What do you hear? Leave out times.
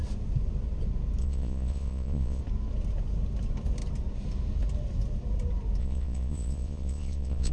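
Steady low rumble of a car being driven, heard from inside the cabin.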